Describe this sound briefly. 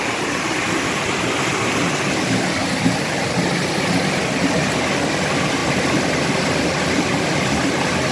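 Water rushing along a mill channel.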